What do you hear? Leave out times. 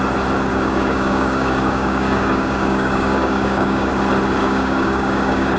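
Speedboat engine running with water rushing past the hull.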